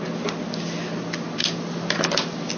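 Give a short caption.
Felt-tip marker writing on paper in faint strokes.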